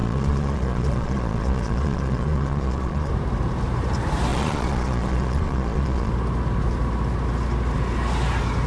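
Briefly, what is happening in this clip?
Steady road and engine noise inside a moving car, with a constant low hum.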